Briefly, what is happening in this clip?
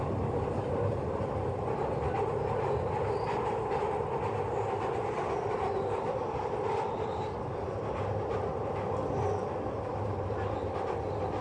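Glasgow Subway train running through its tunnel, heard from inside the carriage.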